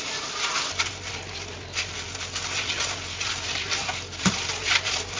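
Gloved hands kneading and rolling a ball of dough on a silicone pastry mat: soft, irregular pats, presses and rustles of the thin plastic gloves, with a couple of sharper ticks near the end.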